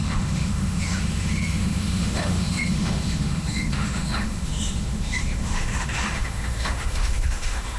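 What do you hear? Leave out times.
Birds chirping and calling over a steady low rumble. The rumble fits a diesel pickup pulling a trailer away into the distance.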